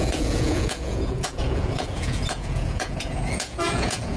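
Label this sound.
hammer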